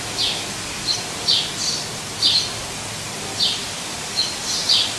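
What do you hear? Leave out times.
Small birds chirping in short, high, repeated chirps at irregular intervals, over a faint steady low hum.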